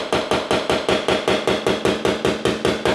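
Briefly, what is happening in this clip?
Polished body hammer tapping quickly and evenly on a steel car fender, with a dolly pressed against the back of the panel, each strike ringing metallically: hammer-on-dolly work knocking a dent's crown down into the body line.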